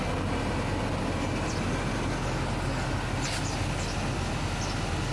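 Steady low hum and rumble of motor vehicle noise, with a few faint clicks.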